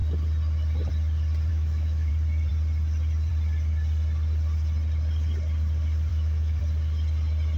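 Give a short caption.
A fishing boat's engine running at a steady, low drone while the boat is under way.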